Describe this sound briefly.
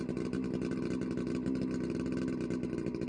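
Gasoline engine of a hybrid multirotor drone running loudly.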